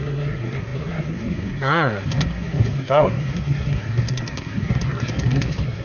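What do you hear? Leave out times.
Car engine running steadily at low speed, heard from inside the cabin while driving on an unpaved track, with scattered light ticks.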